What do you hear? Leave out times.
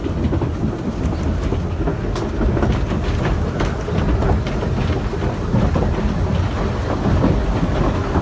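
Manx Electric Railway tram No. 20 running along the track.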